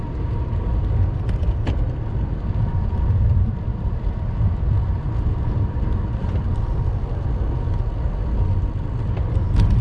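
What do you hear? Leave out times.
Steady low rumble of wind and road noise from riding a bicycle along a road, swelling a few times, with a few faint clicks.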